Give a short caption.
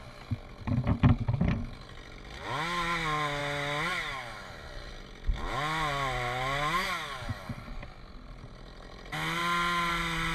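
Echo CS-271T top-handle two-stroke chainsaw cutting through maple limbs in about eight bursts of throttle, its engine note rising and falling and dropping back to idle between cuts.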